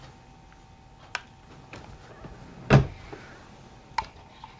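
Scattered clicks and knocks of a phone being handled after a dropped call, the loudest a thump about three seconds in, over a faint steady tone.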